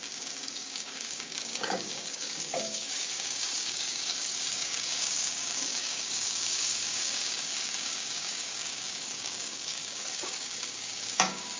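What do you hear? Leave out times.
Margarine melting and sizzling in a hot non-stick frying pan, a steady hiss. A few short knocks sound over it, two of them sharper than the rest.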